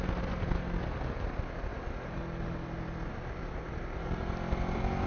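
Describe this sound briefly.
Kawasaki Ninja 650R's parallel-twin engine running under way, with a heavy low rumble of wind on the microphone.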